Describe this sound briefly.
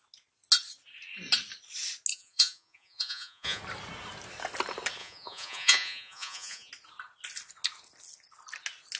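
People eating rice by hand from stainless steel plates: scattered light clicks and scrapes of fingers and rice against the metal plates.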